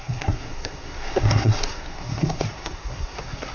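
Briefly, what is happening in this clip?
Inflatable raft being rowed on moving river water: irregular splashes and slaps of the oar blades and of water against the raft's tubes.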